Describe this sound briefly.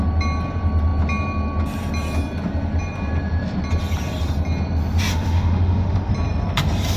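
Freight train cars rolling past at a grade crossing: a steady low rumble of steel wheels on rail, with scattered sharp knocks and clanks and occasional thin wheel squeals.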